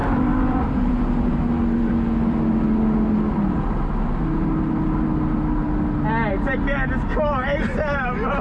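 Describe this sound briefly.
Lamborghini Gallardo's V10 engine heard from inside the cabin as the car is driven. The engine climbs in pitch and drops back several times as it accelerates and shifts through the gears.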